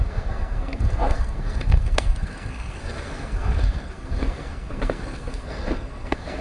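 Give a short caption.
Mountain bike rolling down a dirt trail.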